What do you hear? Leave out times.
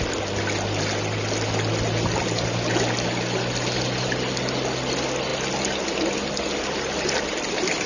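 Shallow mountain river flowing over rocks: a steady, even rush of water with small splashes and trickles.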